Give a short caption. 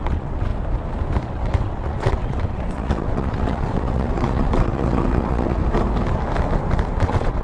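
Wind buffeting and road rumble picked up by a camera mounted on a moving bicycle, a steady low rush with frequent small rattles and knocks from bumps in the road.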